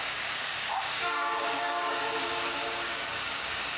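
A train's multi-note chime sounds one long blast starting just over a second in, after a brief rising note, and fades away, over a low steady rumble.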